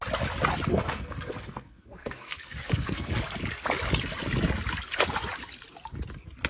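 Water from a running garden hose that a puppy is biting, spraying out around its mouth and splashing into a paddling pool, with irregular splashes.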